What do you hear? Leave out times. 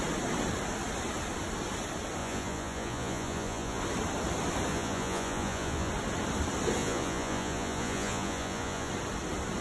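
Ocean waves washing in a steady, even rush that swells gently now and then.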